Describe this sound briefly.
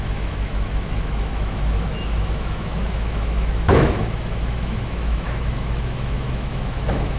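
Cartons of bottled motor oil being set down and stacked.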